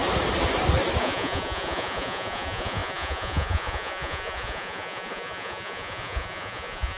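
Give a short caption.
Large-scale garden model train rolling along its track, a steady rumble of wheels on rail that fades as the train moves away.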